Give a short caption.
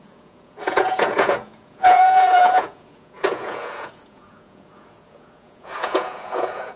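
Rusty electric hot plate being dragged and handled over a dusty floor.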